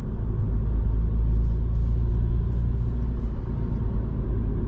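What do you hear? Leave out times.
Cabin noise of a 2022 Mini Cooper S (F56) on the move: a steady low rumble of tyres on the road and its 2.0-litre turbocharged four-cylinder engine, with a faint steady whine.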